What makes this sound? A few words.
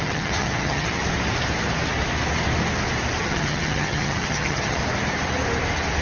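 truck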